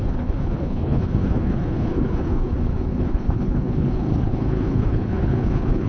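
A 2008 Yamaha Road Star Warrior's 1670 cc V-twin running steadily at highway speed, heard from the rider's seat, with wind rushing over the helmet microphone.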